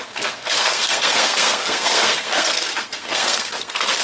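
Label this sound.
trash bag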